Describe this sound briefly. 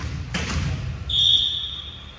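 Volleyball being played in a gym: three sharp ball hits, ringing in the hall.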